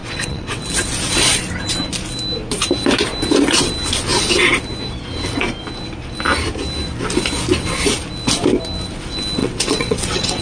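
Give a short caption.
Hands unpacking a PC power supply: cardboard and packaging rustle and scrape, with scattered sharp clicks and knocks as cables are pulled out and handled.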